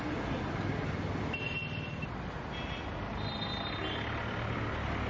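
Street ambience: steady road traffic noise from passing vehicles, with a few brief high tones.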